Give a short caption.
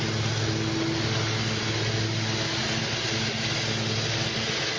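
2002 Exmark 52-inch Turf Tracer HP walk-behind mower's Kawasaki FH500V V-twin engine running steadily as the machine is driven across grass.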